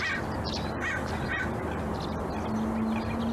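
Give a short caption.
Birds calling: short, harsh calls repeated in quick runs of four to six, coming several times, over a low steady hum and background hiss.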